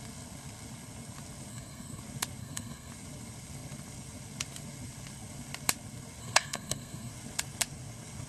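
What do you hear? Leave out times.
A freshly lit wood fire burning in a small steel tent stove with its door open.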